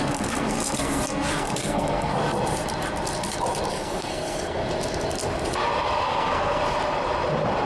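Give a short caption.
Train running noise heard from inside the passenger cabin.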